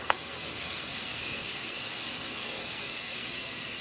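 Steady hiss of static, with one faint click a fraction of a second in.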